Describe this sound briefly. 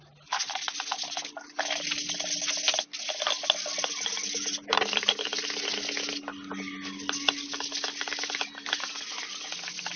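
Wet scrubbing of a motorbike front wheel hub with a metal scouring pad: quick rasping strokes with brief pauses between bouts. A steady low hum runs underneath.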